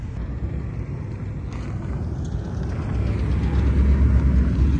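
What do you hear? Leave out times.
Vehicles rolling past at low speed.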